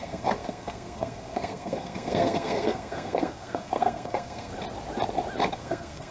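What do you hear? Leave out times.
Scissors snipping through corrugated cardboard, cutting the flaps off a box.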